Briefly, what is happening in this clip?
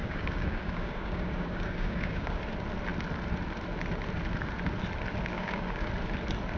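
Steady wind buffeting on the microphone of a camera moving along a road, a heavy low rumble with a faint crackle through it.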